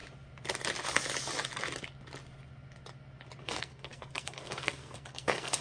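Clear plastic zip bags crinkling and rustling as they are handled and moved about, in short irregular spells.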